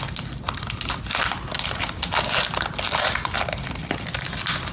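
Foil wrapper of a 2016 Panini Crown Royale football card pack crinkling and tearing as gloved hands work it open. It comes as a run of quick crackles, with one sharp crackle near the end.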